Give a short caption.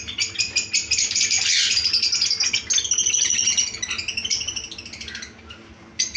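A cage of white, grey and silver Java sparrows chirping.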